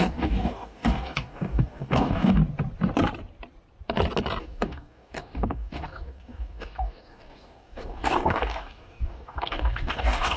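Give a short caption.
Water splashing and sloshing with irregular knocks and clatter, from a freshly caught peacock bass being put into a fish-keeping basket in the water. The louder splashes come in a few bursts.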